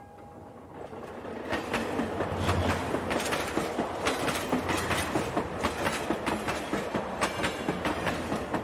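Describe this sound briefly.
Train wheels clattering over rail joints, a dense, steady run of clicks over a rolling rumble.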